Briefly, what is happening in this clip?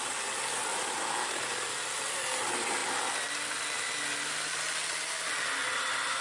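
Worx WG324E 20 V cordless mini pruning chainsaw running and cutting through a log, its motor pitch shifting as the chain cuts.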